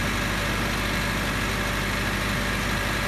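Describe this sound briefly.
A 10 kW canopied silent diesel generator set running steadily with a low, even hum.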